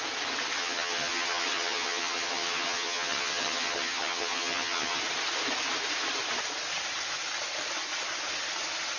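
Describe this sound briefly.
Steady rush of a small waterfall splashing into a shallow pool.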